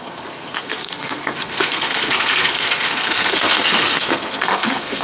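Greyhounds' toenails clicking and tapping irregularly on a hard porch floor as several dogs move about, starting about a second in and getting busier.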